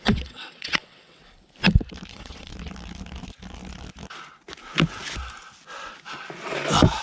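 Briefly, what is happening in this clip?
Axe blows biting into a dead log, about six sharp chops at uneven gaps, with snow and wood scraping between them.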